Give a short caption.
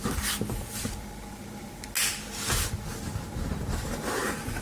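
Handling noise from a Victorinox Ranger Swiss Army knife as its tools are worked: a string of short scrapes and clicks.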